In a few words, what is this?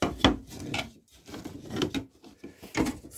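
file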